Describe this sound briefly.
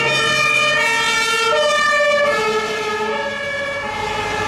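Several emergency-vehicle two-tone sirens (German Martinshorn) sounding at once, their alternating high and low tones overlapping out of step.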